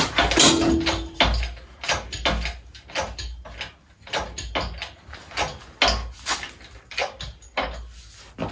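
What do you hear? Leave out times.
Irregular metal clunks, clicks and creaks of an engine being hoisted out of a van's engine bay on an engine hoist.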